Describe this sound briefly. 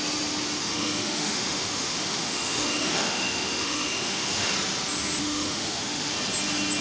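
CNC router spindle cutting into board, with a steady hiss of cutting and dust extraction. A steady hum from the machine fades in and out in stretches, with a higher whine coming and going.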